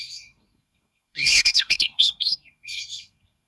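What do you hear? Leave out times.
Oriental magpie-robin (kacer) singing: loud bursts of varied whistled and chattering phrases, separated by short pauses. Soft low knocks come in the latter half.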